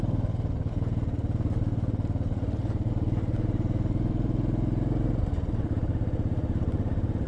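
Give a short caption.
Royal Enfield motorcycle engine running steadily as the bike is ridden.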